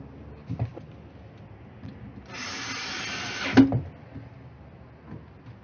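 Cordless drill-driver run once for about a second, driving a screw into an OSB wooden box, ending in a sharp knock. Lighter knocks of handling the box and tools come before it.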